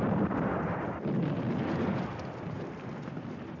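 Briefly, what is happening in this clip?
Distant artillery fire.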